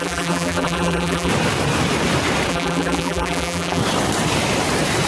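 Water pouring and splattering out of a Ford Ranger pickup onto the concrete ramp as the truck is hoisted from the water, a steady rain-like patter, with a single sharp knock about four seconds in.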